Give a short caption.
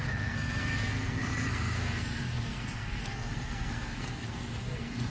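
Road traffic on the street beside the path.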